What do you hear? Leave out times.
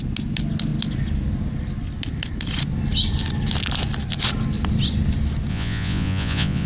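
Lollipop wrapper being unwrapped by hand.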